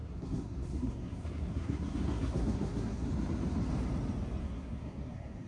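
A train's cars rolling past on the rails: a loud, steady rumble of wheels on track that fades over the last couple of seconds as the train moves away.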